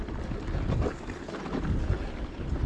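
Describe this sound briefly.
Bicycle jolting along a bumpy dirt road: wind rumbling on the microphone.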